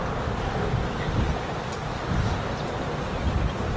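Wind rumbling on the microphone over open-air ambience, with a few irregular low thuds.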